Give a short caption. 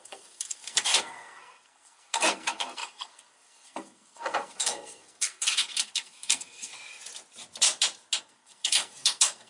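Sheet-metal duct pieces being handled and fitted together by hand: irregular metallic clanks, rattles and scraping.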